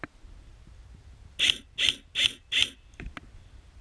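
Airsoft rifle fired four times in quick succession, about two and a half shots a second, with a few light clicks before and after.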